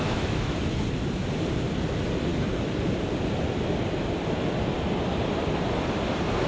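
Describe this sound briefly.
Storm surf breaking and washing up a sandy shore.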